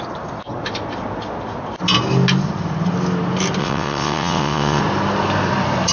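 Used engine oil pouring from a pickup's drain hole into a plastic drain pan, with a few light clinks. From about two seconds in, a vehicle engine runs with a low, steady hum, fading out near the end.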